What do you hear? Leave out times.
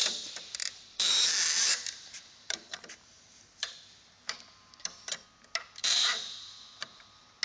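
Steel locking tool turning the locking pins of plastic Bretby cable-handler segments into their locked centre position: irregular metal-on-plastic clicks and clacks with several short scraping rattles.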